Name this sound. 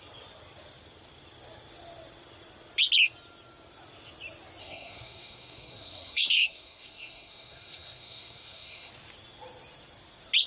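bird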